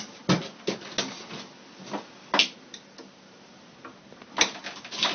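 Irregular light clicks and taps of hand tools, a wide screwdriver among them, working on the screws of a generator's alternator housing.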